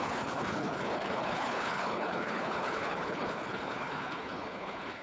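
Jet engines of a Lion Air airliner running at high power as it moves along the runway: a loud, steady rush of noise that starts to fade near the end.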